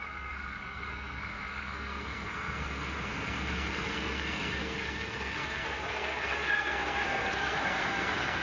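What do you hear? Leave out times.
A diesel-hauled container freight train approaching and passing, led by a BL class and a G class diesel-electric locomotive.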